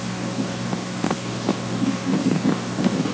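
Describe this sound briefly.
Steady recording hiss and electrical hum, with scattered light irregular clicks from a computer mouse as a web page is scrolled.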